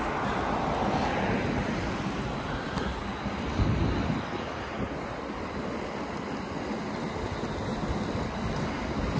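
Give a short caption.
Cars passing on a wet road, their tyre hiss swelling and fading, over a steady rushing noise of wind and inline-skate wheels rolling on asphalt.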